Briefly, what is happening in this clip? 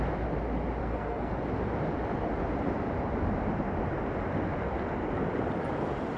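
Fast river water rushing over rocks, loud and steady.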